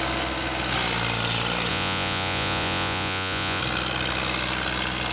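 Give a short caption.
Powertrac Euro 50 tractor's diesel engine running under heavy load while hauling two trailers loaded with sugarcane.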